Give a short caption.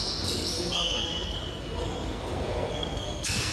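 Basketball game play in a gym: the ball bouncing on the court and sneakers squeaking in short high chirps, with players' voices, all echoing in the hall.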